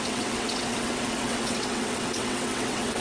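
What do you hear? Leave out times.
A few faint, scattered clicks and taps of small metal hardware being handled: nuts, washers and a wire's terminal fitted by hand at a battery bank's bus bar. Under them runs a steady hum.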